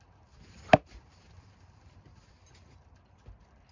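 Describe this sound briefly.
Two metal throwing knives thrown into a cut wooden log, each hitting with a single sharp impact and sticking.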